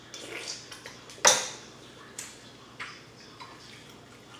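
Close-miked eating of buttery seafood: wet chewing and lip-smacking, with one sharp, loud smack about one and a half seconds in and a few smaller ones after it.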